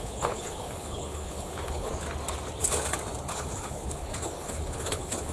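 A few light clicks and rustles from a small metal camping stove and a packet being handled, over steady low background noise, with faint high bird chirps.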